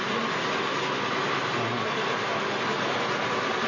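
Electric brush-type honeycomb-frame uncapping machine running, its two motor-driven shafts spinning to strip wax cappings from both sides of a frame at once. It gives a steady, even whirring hum with a constant high tone.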